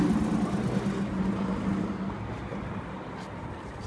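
City street traffic: a passing bus's engine drones steadily, loudest in the first couple of seconds and then fading, over a constant hum of traffic.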